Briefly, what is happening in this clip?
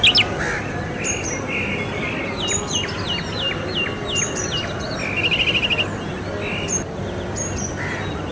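Birds chirping and calling outdoors.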